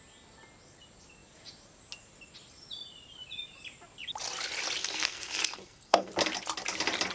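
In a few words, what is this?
water splashing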